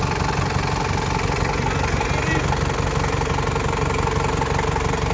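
Toyota Land Cruiser Prado's 3.0-litre 1KZ-TE turbo-diesel engine idling steadily, with a fast, even clatter.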